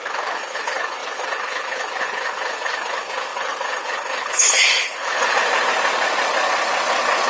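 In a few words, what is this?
bus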